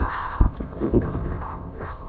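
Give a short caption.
A caver crawling through a low, wet cave passage over cobbles and shallow water: continuous scraping, splashing and clothing rub with irregular knocks, loud and rough on a body-worn camera's microphone.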